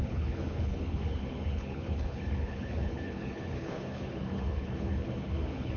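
Steady low background hum and rumble, with a couple of faint clicks about one and a half seconds in.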